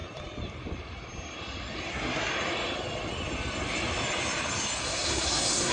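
Boeing 737 MAX jet engines on final approach, growing steadily louder as the airliner passes low overhead, with a rushing, hissing noise that peaks just before the end.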